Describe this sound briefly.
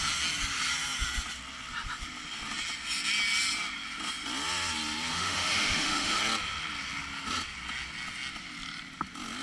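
Dirt bike engine revving hard, its pitch climbing and dropping again and again as the rider works the throttle and gears over rough ground.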